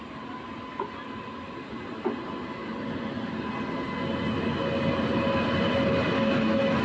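WAP-5 electric locomotive and its passenger train running in on the next track, the rumble of wheels on rail growing steadily louder as it draws alongside. A steady whine joins about four and a half seconds in.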